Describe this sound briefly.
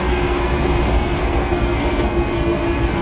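A Scania CN94UB Omnicity single-deck bus's diesel engine running under way, heard from inside the cabin: a steady low drone whose engine note drifts slowly as speed changes.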